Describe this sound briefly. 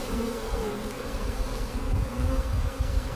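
A swarm of honey bees buzzing thickly around the microphone: a steady hum with individual bees flying past.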